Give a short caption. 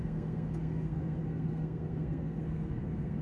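Steady cabin drone inside an Airbus A321 waiting on the ground with its engines idling: a strong low hum with a faint high whine over it.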